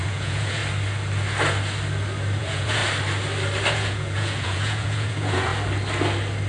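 Hot oil sizzling around chopped tomatoes and chilli flakes in an aluminium pot, with occasional crackles, over a steady low hum.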